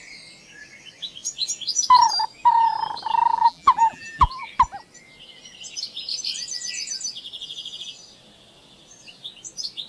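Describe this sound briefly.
Several birds calling at once.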